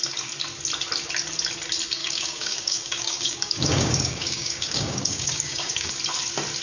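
Cloves, cardamom, almonds and coconut slices sizzling and crackling steadily in hot oil in a steel karahi as they are lightly roasted, with a louder stretch of stirring about three and a half seconds in.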